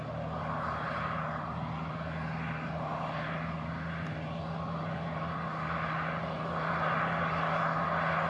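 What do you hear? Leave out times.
Airbus A320neo's CFM LEAP-1A turbofans running at idle as the airliner taxis slowly: a steady engine rush with a whine, swelling and easing a little.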